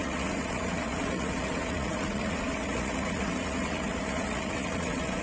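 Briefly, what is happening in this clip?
Falcon silage baling machine running steadily as it packs chopped maize silage.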